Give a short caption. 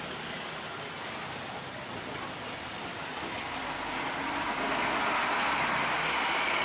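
Heavy trucks passing at close range, with engine and tyre noise and general road traffic.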